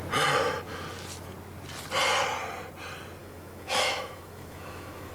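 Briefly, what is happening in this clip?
A man breathing heavily.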